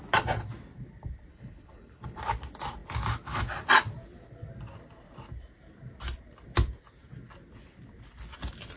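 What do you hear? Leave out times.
Knife cutting capsicum (bell pepper): irregular taps and knocks of the blade.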